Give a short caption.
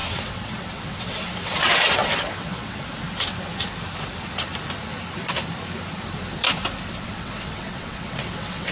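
Frequent sharp, irregular clicks and knocks.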